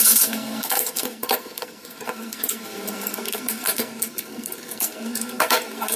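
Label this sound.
cordless drill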